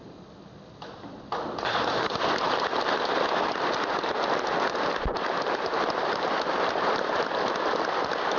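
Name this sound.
applause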